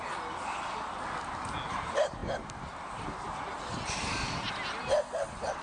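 A dog giving short barks: two about two seconds in, then a quick run of three near the end, over steady background chatter.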